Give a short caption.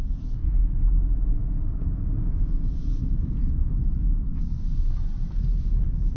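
Cabin sound of a Kia Sorento hybrid with a 1.6-litre turbocharged four-cylinder petrol engine, driving: a steady low rumble of engine and road, with short bursts of higher hiss now and then.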